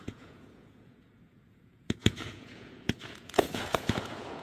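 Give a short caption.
Fireworks going off. A few single bangs and a fading hiss come first.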